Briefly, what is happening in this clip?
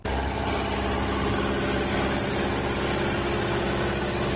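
Farm tractor engine running under load while pulling a disc plough through the soil.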